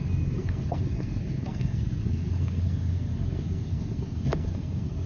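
Wind rumbling on the microphone over shallow water, with faint scattered ticks and light water sounds, and one sharper click about four and a half seconds in.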